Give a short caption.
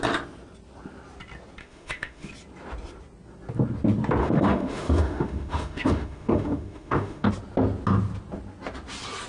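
Knocks and taps of wooden panel pieces being handled and fitted.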